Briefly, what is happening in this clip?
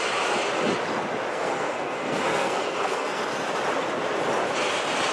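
Autorack freight cars rolling past close by, with the steady noise of steel wheels on the rails.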